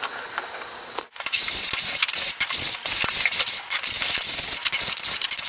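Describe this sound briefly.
Wooden cut-out letters being handled on a workbench: rubbing and scraping with light clacks.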